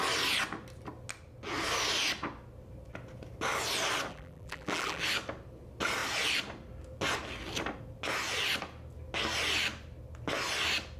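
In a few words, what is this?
knife cutting paper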